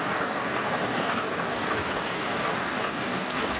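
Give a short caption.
Chaff cutter chopping green fodder grass as it is fed in: a steady, loud clatter and rush of cut stalks.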